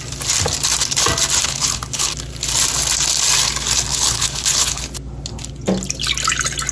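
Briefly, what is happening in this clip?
A hand in a plastic glove mixing and squeezing pork rib pieces in a wet soy marinade, in irregular bouts of wet squelching and crinkling glove.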